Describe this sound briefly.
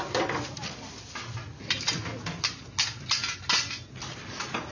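Metal ladles and steel trays clanking and scraping against large steel cooking pots.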